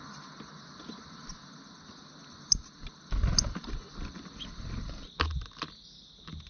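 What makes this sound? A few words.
outdoor ambience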